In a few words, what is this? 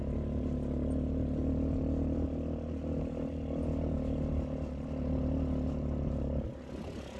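engine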